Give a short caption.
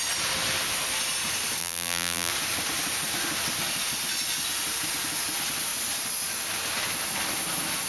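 Loaded coal hopper cars of a long freight train rolling past close by, giving a steady rumble and hiss of wheels on rail.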